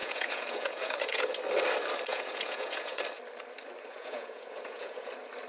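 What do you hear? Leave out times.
Close handling noise: scattered clicks, knocks and rustles of objects and clothing being moved.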